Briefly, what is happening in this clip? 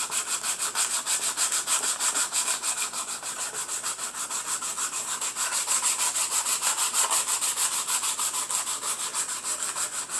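Sandpaper rubbed by hand over a small wooden dollhouse stove part in rapid, steady back-and-forth strokes.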